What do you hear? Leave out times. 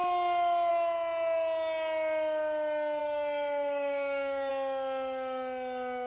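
Federal Signal 2001-130 rotating electromechanical siren sounding a steady alert tone.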